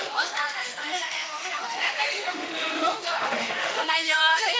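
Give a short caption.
Several people talking over one another around a meal table, with chopsticks and dishes clinking now and then.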